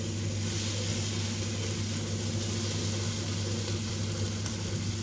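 Steady sizzling from an iron kadhai over a lit gas burner, over a low steady hum. It cuts off suddenly near the end.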